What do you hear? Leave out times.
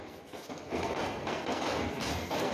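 Diwali firecrackers going off: repeated sharp bangs and crackles throughout.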